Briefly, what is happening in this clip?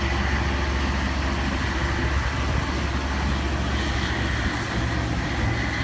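Heavy diesel farm machinery running steadily.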